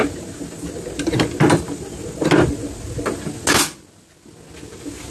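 A few light knocks of wood being handled, then one sharp shot from a pneumatic nail gun about three and a half seconds in, driving a nail into the wooden frame.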